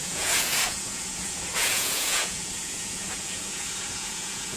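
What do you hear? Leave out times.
Steam locomotive hissing steam steadily.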